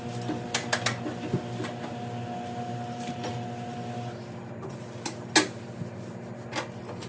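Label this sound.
microwave cleaning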